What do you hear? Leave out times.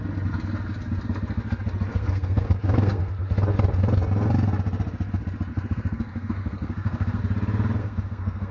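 A 140cc pit bike's single-cylinder four-stroke engine running and being revved.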